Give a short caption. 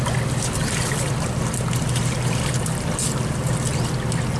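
A large engine running steadily with a low, even hum, with scattered light clicks and knocks over it.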